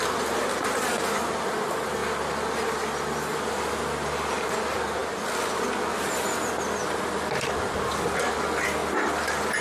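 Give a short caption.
A honeybee colony humming steadily in an open hive.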